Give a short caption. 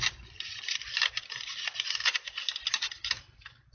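Gloved hands handling the internal parts of an open MacBook Pro: irregular light clicks and taps of small plastic and metal parts.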